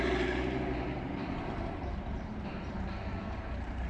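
A car engine running loudly with a deep rumble. It starts abruptly and is loudest in the first second, then holds steady.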